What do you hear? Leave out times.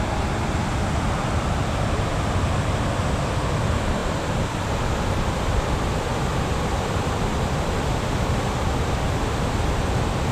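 Water of the 9/11 Memorial reflecting pool falling down the pool's walls in a continuous cascade: a steady, even rush of falling water.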